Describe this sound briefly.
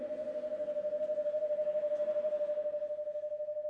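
Public-address feedback.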